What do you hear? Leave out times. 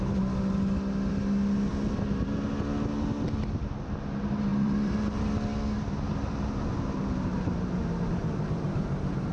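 Suzuki GT750's water-cooled two-stroke three-cylinder engine running under way.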